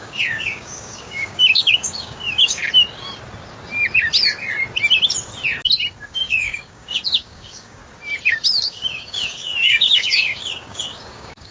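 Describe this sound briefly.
Small birds chirping faintly.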